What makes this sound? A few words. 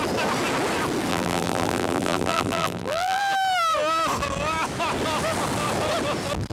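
screaming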